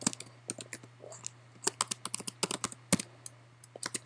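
Typing on a computer keyboard: a quick, irregular run of key clicks, with one louder click about three seconds in.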